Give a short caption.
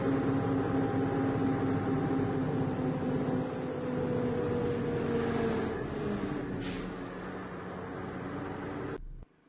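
Vehicle engine running steadily, heard from inside the cab while driving, its pitch dropping a little as it slows.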